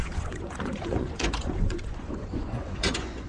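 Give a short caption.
Wind on the microphone and water against the hull of a small fishing boat, a steady rushing noise with a low rumble. A few short sharp knocks and clicks come through as a small snapper is reeled in and lifted aboard on the line.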